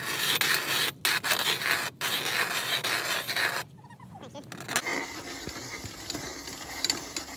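Hand-cranked ice auger's blades shaving and scraping into pond ice, a loud rasping for about four seconds with two brief pauses, then a quieter grinding that stops shortly before the end.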